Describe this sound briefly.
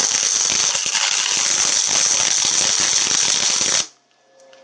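Gasless flux-core MIG welding arc crackling and spattering steadily as it lays a steel bead, run hot at power 4 of 6 with 80% wire feed.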